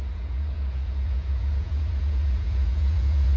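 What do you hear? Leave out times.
A coal truck, a semi tractor pulling a dump trailer, approaching and passing on the road. Its low engine rumble grows steadily louder, dips briefly.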